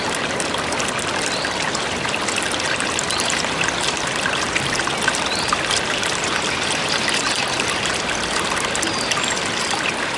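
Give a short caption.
Running water: a small waterfall pouring steadily into a pool, a continuous rush with fine splashing and trickling.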